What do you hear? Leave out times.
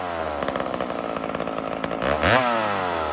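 McCulloch Mac 125 SP two-stroke chainsaw revved in repeated quick throttle blips, rising and falling in pitch.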